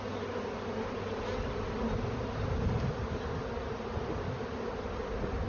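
Honey bees buzzing in a steady hum around an open, crowded hive.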